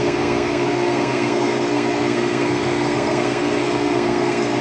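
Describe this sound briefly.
Turret lathe running steadily with a hum that holds several fixed tones while a twist drill bores into a spinning brass nipple blank.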